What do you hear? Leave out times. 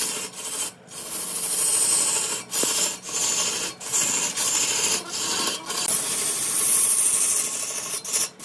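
Woodturning on a large wood lathe.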